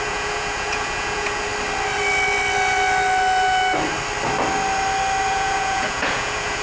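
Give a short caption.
Hydraulic power unit of a Winton E50 segmented-finger tube end former running with a steady hum.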